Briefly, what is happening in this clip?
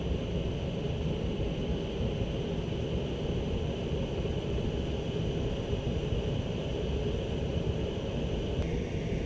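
Steady rush and low rumble of airflow around a glider's canopy in flight.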